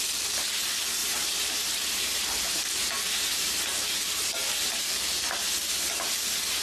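Mutton liver pieces with garlic and green chillies sizzling in hot oil in a steel pan, stirred with a wooden spatula: a steady frying hiss with a few sharp taps and scrapes of the spatula against the pan in the second half.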